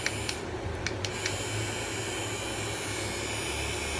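Handheld electric facial brush massager vibrating gently against the cheek with a low, steady hum. A few faint ticks come in the first second and a half.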